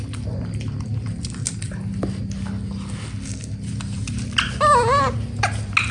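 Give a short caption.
Young macaque calling.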